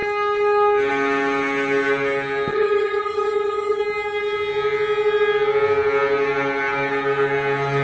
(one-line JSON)
{"title": "Ankersmit and Chessex at Tuned City", "date": "2008-07-15 16:19:00", "latitude": "52.48", "longitude": "13.50", "altitude": "39", "timezone": "Europe/Berlin"}